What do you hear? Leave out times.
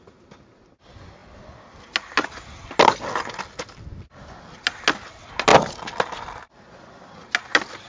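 Skateboard deck and trucks clacking against a concrete ledge and the ground in repeated trick attempts.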